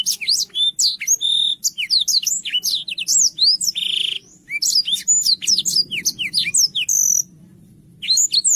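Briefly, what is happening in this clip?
Black-throated canary singing long runs of fast, high, sliding chirping notes.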